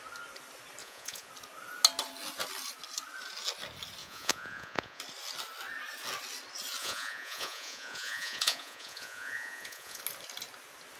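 Steel ladle clinking and scraping against a steel pot while stirring milk with soaked rice ada pieces, milk dripping back off the ladle. In the background, a short whistled note repeats about once a second, each one a little higher than the last.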